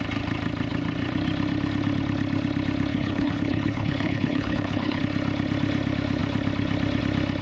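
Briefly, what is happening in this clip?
Massey Ferguson 35 tractor engine running steadily.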